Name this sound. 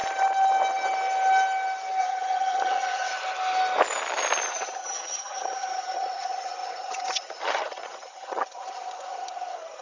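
machine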